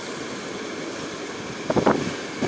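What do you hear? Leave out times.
EU07 electric locomotive and its passenger coaches running past.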